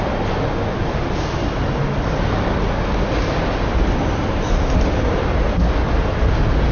Esch-sur-Alzette, Belval, walking in a shopping center, it has just opened, only a few people are around
(Sony PCM D50, Primo EM172)
Canton Esch-sur-Alzette, Lëtzebuerg, 11 May 2022